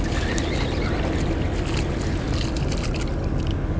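Water sloshing and lapping against a plastic fishing kayak's hull over a steady low rumble, with a few light clicks scattered through it.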